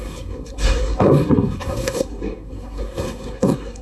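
Knocks and handling noises as a ceramic cauldron oil burner and its packaging are moved about, with the loudest thunk about a second in and another near the end.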